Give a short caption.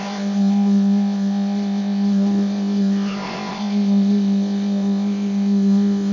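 CNC router's HSD spindle running with a steady whine while its V-bit carves a sheet board.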